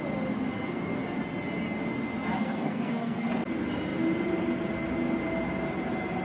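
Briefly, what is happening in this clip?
Street ambience.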